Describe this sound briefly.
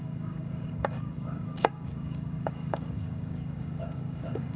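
Knife chopping small onions on a wooden chopping block: about eight sharp, irregularly spaced chops.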